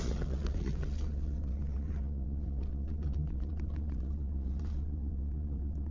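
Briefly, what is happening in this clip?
A vehicle engine idling steadily with a low rumble, heard from inside a car's cabin.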